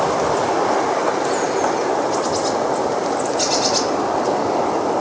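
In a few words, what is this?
woodpecker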